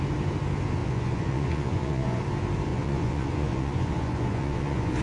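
Steady low machine hum holding a few even tones, with a single sharp click a little past four and a half seconds in.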